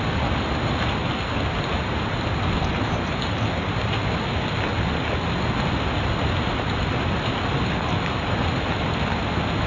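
Steady, even hiss of background noise at a constant level, with no speech.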